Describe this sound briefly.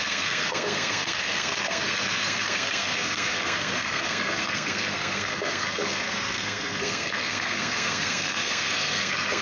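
Chopped onion frying in oil in a non-stick karahi, a steady sizzle.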